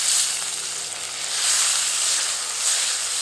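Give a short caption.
Fillet steak searing in butter in a cast-iron skillet.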